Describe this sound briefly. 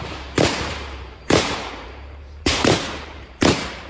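Handgun shots.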